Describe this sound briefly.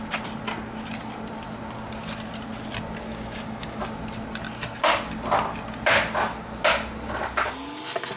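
Scattered small clicks and taps of a smartphone's plastic midframe, flex cable and small tools being handled and fitted during reassembly.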